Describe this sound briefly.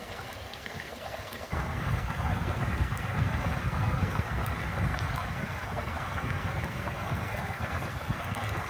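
Steady rush of flowing stream water.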